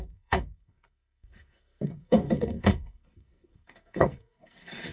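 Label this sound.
hammer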